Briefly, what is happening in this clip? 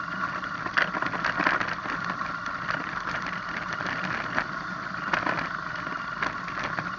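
BMW R1200GS boxer-twin engine running steadily while the bike rolls down a loose gravel track, with tyres crunching over rock and scattered knocks and rattles as it jolts.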